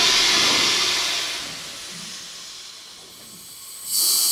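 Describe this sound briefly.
Steam locomotive cab sound.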